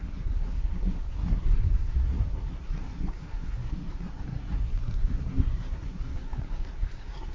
Luttons, UK - inside shed ... outside thunderstorm ...
inside shed ... outside thunderstorm ... xlr SASS on tripod to Zoom F6 ...
Malton, UK, 31 July, 21:13